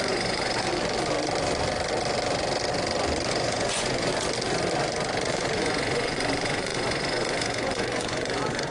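Steady hiss and crackle of an old film soundtrack, with scattered clicks and one sharp click about four seconds in.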